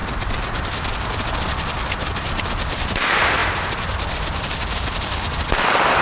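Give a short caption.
Fuses of several lit FireEvent A-Böller firecrackers burning on the ground with a steady crackling hiss, broken by a few sharp cracks.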